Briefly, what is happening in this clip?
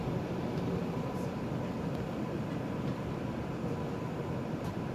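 Inside a city bus in slow traffic: the engine running and the cabin's steady hum, with a faint steady tone throughout.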